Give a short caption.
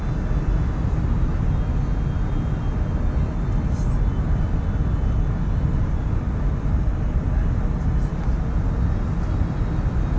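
Steady airliner cabin noise on the landing approach: engine and airflow roar, heaviest in the low end, with a faint high whine above it.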